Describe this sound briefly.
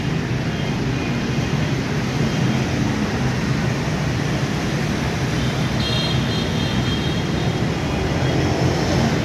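Steady city street traffic din.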